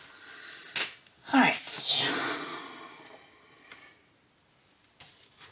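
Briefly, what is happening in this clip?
Paper sticker sheets being handled and flipped on a desk.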